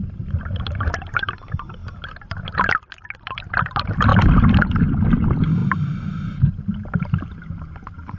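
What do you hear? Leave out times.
Scuba breathing heard underwater.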